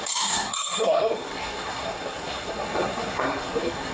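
Two short, sharp, high-pitched squeaks about half a second apart, followed by faint voices.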